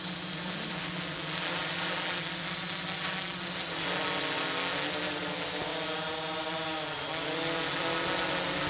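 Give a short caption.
Tarot 680 Pro hexacopter's six electric motors and propellers buzzing in flight, the pitch wavering as the motor speeds shift.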